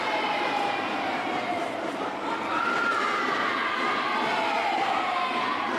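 Arena crowd of spectators shouting and calling out over one another during a pencak silat bout, swelling briefly about three seconds in.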